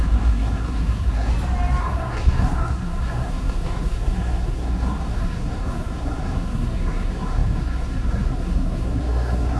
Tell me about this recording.
campo s. pietro, castello, venezia